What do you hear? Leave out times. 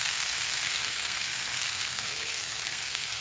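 Melted butter and halved cherry tomatoes sizzling steadily on a hot flat-top griddle that has been switched off and is cooking on its retained heat.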